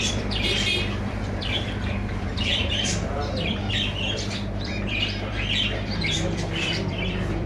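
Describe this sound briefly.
A shopful of caged small parrots and finches (budgerigars, lovebirds) chattering and squawking in many short, overlapping calls, with a steady low hum underneath.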